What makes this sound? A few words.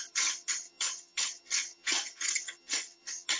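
pepper grinder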